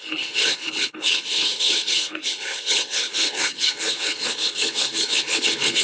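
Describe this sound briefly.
A knife sawing back and forth through a baked genoise sponge cake, rasping through the crust to take off the browned top.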